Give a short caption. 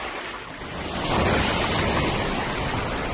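Sea surf washing and breaking in the shallows, in swells that rise and ease.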